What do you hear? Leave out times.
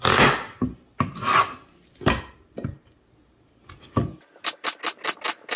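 A chef's knife slicing through a raw onion on a plastic cutting board.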